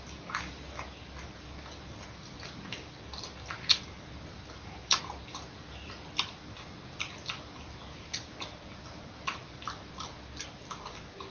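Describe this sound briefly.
A person chewing a mouthful of soft chocolate-and-cheese-filled bread roll: faint, irregular mouth clicks.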